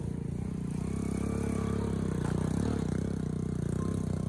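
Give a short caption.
A small engine running and revving up and down repeatedly.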